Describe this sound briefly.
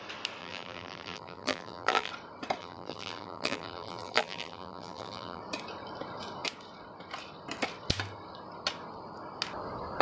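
Whole spices (bay leaves, cinnamon, cardamom, cloves and black peppercorns) frying in hot oil in a metal kadai: a steady sizzle with frequent, irregular sharp clicks of a metal spatula stirring and tapping against the pan.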